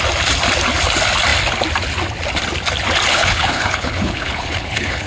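Water splashing and lapping against shoreline rocks as a hooked cownose ray thrashes in the shallows, with many short scattered splashes.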